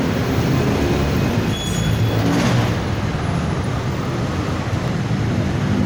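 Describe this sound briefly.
Road traffic noise.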